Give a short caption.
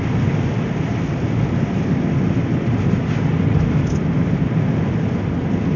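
Steady low rumble of a four-wheel-drive vehicle's engine and tyres rolling on a snow-covered road, heard from inside the cabin.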